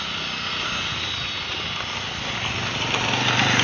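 Motorcycle engine running as the bike rides toward the listener, growing louder over the last second.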